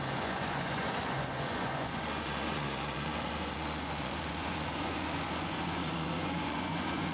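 Land Rover engine running under way, with road and tyre noise heard from inside the cabin; its note shifts about two seconds in.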